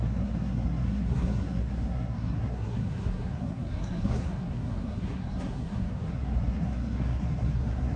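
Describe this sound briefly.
Single-deck bus engine droning under way, heard from inside the passenger cabin over road noise. Its low pitch shifts a few times as the bus changes speed, with occasional brief rattles.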